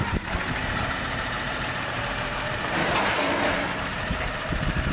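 Side-loading recycling truck running at idle while its hydraulic arm grips and lifts a wheelie bin to the hopper, with a louder rushing swell about two and a half seconds in.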